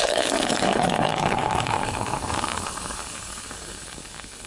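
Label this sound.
beer pouring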